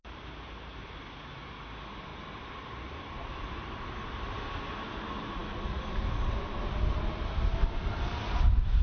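S-Bahn electric multiple unit moving off: its traction motors give a whine that rises gently in pitch as the train gathers speed. The sound grows louder throughout, with a heavy low rumble coming in near the end.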